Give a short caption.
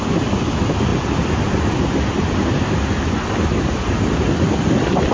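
Strong wind buffeting the microphone: a dense, gusting low rumble that rises and falls throughout.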